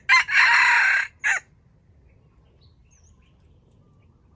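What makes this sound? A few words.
rooster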